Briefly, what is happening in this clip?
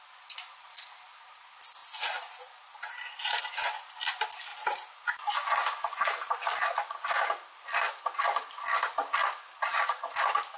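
Metal clicking and scraping of a Swiss Army Knife being handled, its tools snapped open and twisted into a soft pine block to bore a hole.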